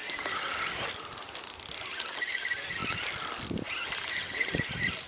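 A spinning reel being cranked with a fish on the line: a fast, steady ticking whir from its gearing, broken by short pauses.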